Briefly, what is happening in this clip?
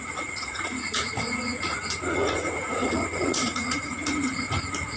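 A person eating by hand, chewing noodles and salad, with a handful of sharp wet mouth clicks and smacks over a steady chirring of crickets.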